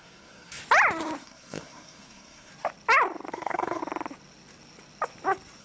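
Japanese Chin puppy vocalizing: a loud high cry that drops in pitch about half a second in, then another falling cry that runs into about a second of rattling, growl-like purring, and two short cries near the end.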